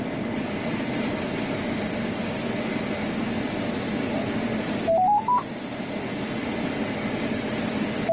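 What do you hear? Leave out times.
Steady hum and rush of a combine harvester running while harvesting barley, heard from inside its cab.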